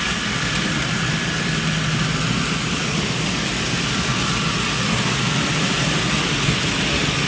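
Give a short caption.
N scale electric model trains running around their track loops: a steady whir of small motors and metal wheels rolling on the rails.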